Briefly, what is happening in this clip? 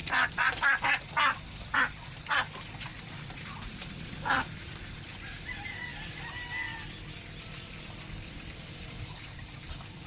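Domestic fowl calling.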